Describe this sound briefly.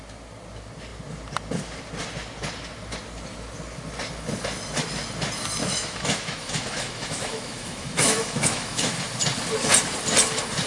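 Class 170 Turbostar diesel multiple unit drawing into the platform. Its underfloor diesel engines hum and its wheels click over rail joints and points, growing steadily louder as it comes alongside.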